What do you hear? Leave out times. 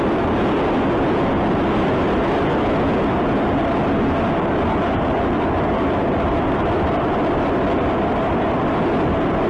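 Moscow Metro train running at speed through a tunnel, heard from inside the car: a loud, steady noise of wheels on rails.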